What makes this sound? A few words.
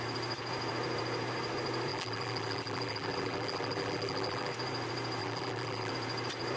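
lathe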